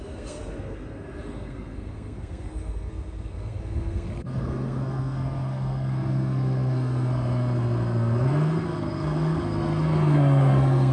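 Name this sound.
truck engine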